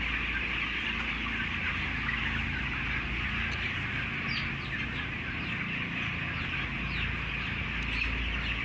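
A dense, continuous chorus of thousands of 16-day-old broiler chickens peeping and cheeping together, with a low steady hum underneath. One louder chirp stands out about 7.5 seconds in.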